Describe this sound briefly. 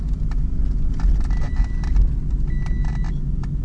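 Ford Explorer's engine and drivetrain drone heard inside the cabin while crawling over a rough dirt track, with loose things in the cabin clicking and rattling over the bumps.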